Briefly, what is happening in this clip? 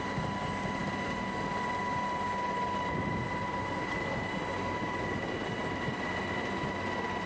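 Helicopter cabin noise in flight with the door open: a loud, steady drone of the rotor and engines, carrying a constant high-pitched whine.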